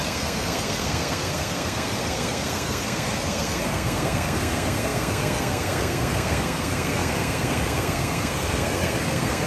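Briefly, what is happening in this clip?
Mountain stream rushing over granite slabs and cascading into a pool.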